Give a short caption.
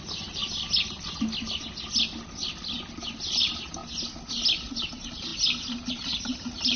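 White vinegar poured from a plastic bottle into a plastic pump sprayer's tank.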